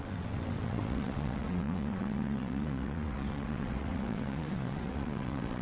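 Steady engine and road rumble of a car in motion, heard from inside the cabin.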